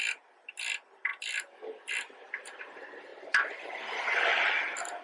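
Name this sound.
ratchet spanner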